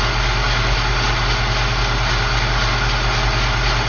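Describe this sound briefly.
Steady low electrical hum under an even hiss, unchanging throughout, with no train sounds: the background noise of the home-movie transfer.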